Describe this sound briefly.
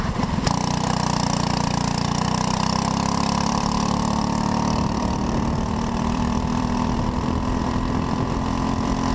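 Racing kart engine running hard at high revs, its pitch rising and easing through the corners.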